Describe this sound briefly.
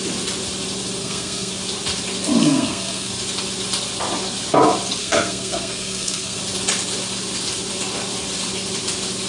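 Metal utensil and saucepan being handled.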